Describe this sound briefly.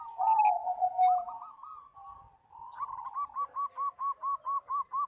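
Zebra dove (perkutut Bangkok) singing steadily.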